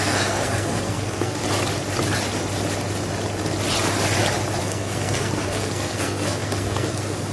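Chicken karahi masala frying in oil in a steel pot, a steady sizzle, with a wooden spoon stirring and scraping through it a few times, over a steady low hum. It is the bhuna stage, the chicken and spices being fried down in the oil.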